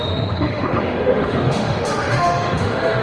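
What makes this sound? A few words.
buzzer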